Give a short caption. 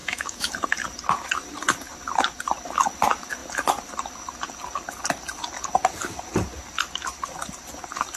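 Dogs chewing and crunching pieces of beef liver jerky.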